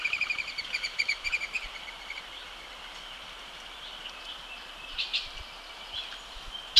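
A bird sings a rapid trill of evenly repeated notes for about two seconds, fading as it goes, over a steady high background tone, with a few short calls later on. A single sharp click about six and a half seconds in is the loudest sound.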